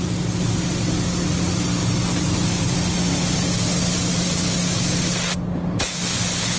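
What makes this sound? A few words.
spray gun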